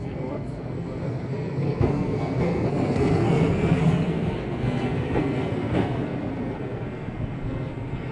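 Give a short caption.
Electric trolley-pole tram passing on rails.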